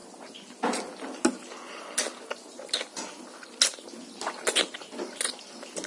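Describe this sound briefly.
Close-up chewing and eating sounds as a child eats spicy noodles, with many short, irregular clicks of a metal fork against the plate.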